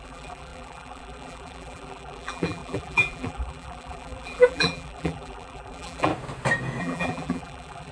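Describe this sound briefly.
Glass soft-drink bottles clinking and knocking as they are set one by one into a refrigerator's door shelf.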